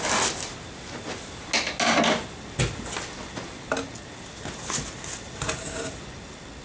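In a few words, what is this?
bag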